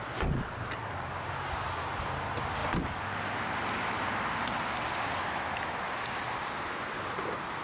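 Two thumps of a car door being shut, about half a second in and again about two and a half seconds in, over a steady hiss.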